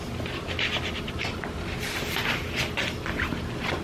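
Soft rustling and light taps of paper and small craft items being handled on a tabletop, a scatter of faint, brief sounds.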